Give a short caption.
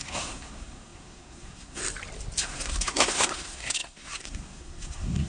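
Shallow muddy water sloshing and splashing in irregular bursts as feet wade and hands grope through it, feeling for fish among the weeds.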